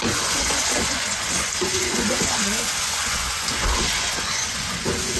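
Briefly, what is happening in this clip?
Noodles sizzling as they are stir-fried in a two-handled metal pan over a wood fire, with short clicks and scrapes of a metal fork against the pan.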